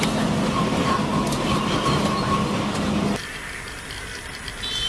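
Loud, steady road and engine rumble of a vehicle driving at speed, with a steady low hum. About three and a half seconds in it cuts abruptly to a much quieter steady road noise.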